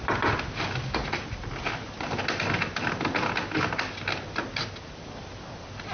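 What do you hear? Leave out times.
Irregular clicking and light rattling of a screw being tightened into a Corvette side skirt's rocker-panel mounting.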